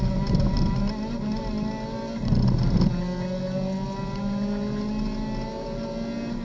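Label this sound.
race car engine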